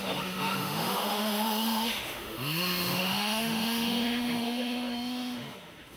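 Small two-stroke engine of a large-scale RC car revving: a few quick throttle blips climbing in pitch, then held at high revs for a couple of seconds before dropping off. The same happens a second time.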